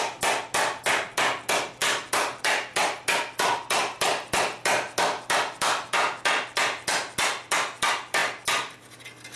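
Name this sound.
hammer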